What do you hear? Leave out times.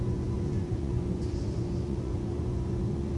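A steady low machine hum with a few faint clicks now and then.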